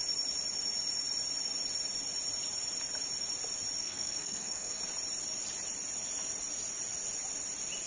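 Steady high-pitched drone of insects, unchanging throughout, with one short sharp click near the end.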